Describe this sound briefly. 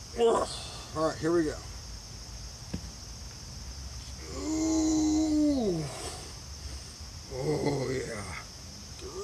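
A man grunting and groaning with effort as he pushes through a set of ring dips: about eight separate strained vocal sounds, some short, some drawn out with a falling or wavering pitch.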